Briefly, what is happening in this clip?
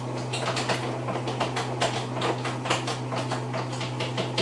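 Samsung Eco Bubble front-loading washing machine tumbling a mixed load in the wash phase: a steady low motor hum with irregular light clicks and clinks from the load turning in the drum.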